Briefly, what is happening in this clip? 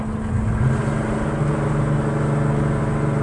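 Motorboat engine running under way, with a steady rush of wind and water; the engine note shifts a few times.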